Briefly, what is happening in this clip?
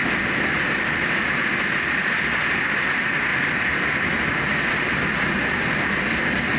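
Electric express train running at speed through the Seikan Tunnel: a loud, steady rushing rumble from the cab.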